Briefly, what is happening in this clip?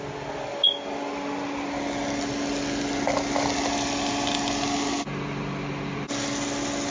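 Ground beef sizzling in an oiled frying pan: a steady hiss over a constant low hum, with a couple of sharp clicks.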